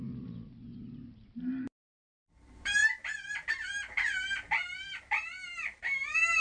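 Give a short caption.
A dromedary camel grumbles low and long, its call wavering in pitch. After a short break comes a run of about a dozen short, high animal calls, each rising and falling.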